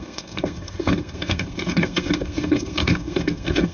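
Screwdriver working a small bolt loose inside the burner housing of a Chinese 2 kW diesel night heater: a run of faint, irregular small clicks and scratches.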